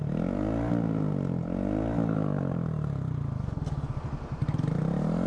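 Honda Grom's 125 cc single-cylinder engine revved three times, pitch rising and falling, with a pulsing idle between the second and third rev. The engine revs freely but the bike gets no power because the drive chain has broken.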